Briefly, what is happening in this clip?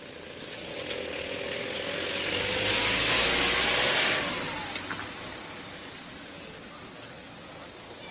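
Flatbed van driving past close by: engine and tyre noise swell to a peak and fall away, the pitch dropping as it goes by.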